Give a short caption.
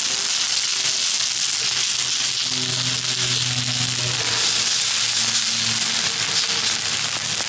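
Shredded potato and crab-stick pancakes frying in oil in a cast-iron pan.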